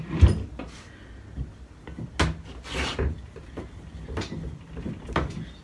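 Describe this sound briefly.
A slab of clay being pressed by hand and rolled out with a wooden rolling pin on a wooden board between wooden guide sticks: irregular knocks and rubbing.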